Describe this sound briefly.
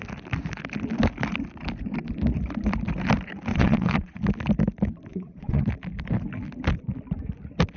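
Muffled underwater noise from a phone microphone submerged in water: gurgling and sloshing with many sharp knocks and clicks, the sound dull and low.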